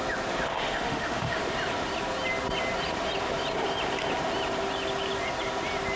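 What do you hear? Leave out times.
Many birds calling in the bush.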